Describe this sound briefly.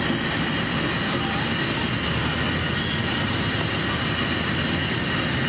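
Burger buns toasting in butter on a hot flat-top griddle, sizzling steadily, over a constant mechanical hum and rumble.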